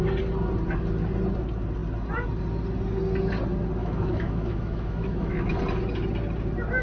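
Hitachi Zaxis 210W wheeled excavator's diesel engine running steadily with its hydraulics working, heard from inside the cab. A few short, high squeaks and ticks sound over the engine.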